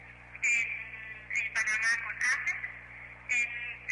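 A person talking; the words are not made out.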